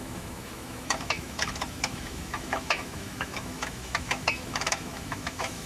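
Hand ratchet clicking in short, irregular runs, starting about a second in, as the nerf rail's mounting bolts and 13 mm nuts are tightened.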